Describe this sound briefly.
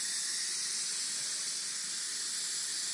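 Safety valves of a 5-inch gauge live-steam model Atlantic locomotive blowing off in a steady, high-pitched hiss, the sign that the boiler is at full working pressure.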